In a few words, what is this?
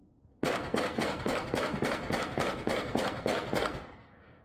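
bangs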